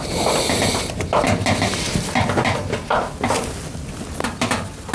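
Light, irregular clicks and scrapes of screws being driven by hand with a Phillips screwdriver into the sheet-metal bottom edge of a front-load washer's front panel.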